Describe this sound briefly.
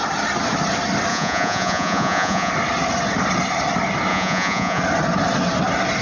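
LNER A4 three-cylinder Pacific steam locomotive 'Sir Nigel Gresley' and its train of wooden-bodied coaches running past, wheels knocking over the rail joints, with wind buffeting the microphone.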